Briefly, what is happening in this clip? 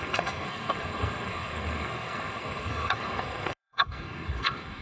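Kitchen knife slicing peeled potatoes on a wooden cutting board.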